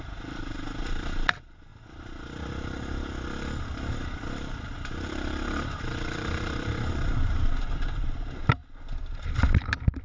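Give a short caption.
KTM 350 dirt bike's single-cylinder four-stroke engine being ridden, revving up and down with a couple of sharp knocks and brief throttle cuts.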